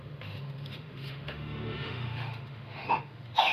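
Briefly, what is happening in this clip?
Dry onion peels crackling and rustling as a toddler's hands rummage through them in a plastic basket, over a steady low hum.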